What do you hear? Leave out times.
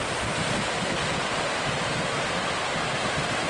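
Sea surf washing onto a rocky shore below the cliffs, a steady rush of noise, with wind gusting on the microphone underneath.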